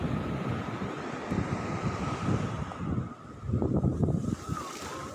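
Sea wind buffeting the phone's microphone in uneven gusts, over the wash of surf breaking on a sandy beach.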